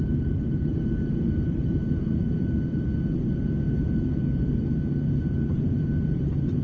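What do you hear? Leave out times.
Steady cabin noise inside a Boeing 737: a low, even roar of the jet engines and airflow.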